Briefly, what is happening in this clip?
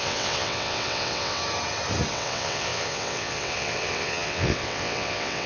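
Bosch BGS21X320 bagless canister vacuum cleaner running steadily with a whine, small plastic beads clicking and rattling as they are sucked up the wand from a laminate floor.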